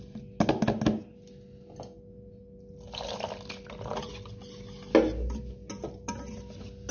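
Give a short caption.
Semolina and sugar batter being stirred by hand in a bowl with a little water, with irregular scraping and repeated knocks against the bowl.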